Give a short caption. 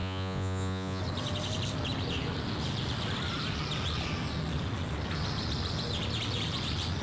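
Birds chirping and calling, with short rising and falling chirps scattered through, over a loud, steady hiss-like noise.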